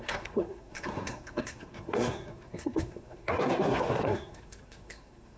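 Metal cutlery clinking and clattering on a table in a series of sharp knocks, with a longer rattle about three and a half seconds in as a sideboard drawer is pulled open; it goes quiet for the last second or two.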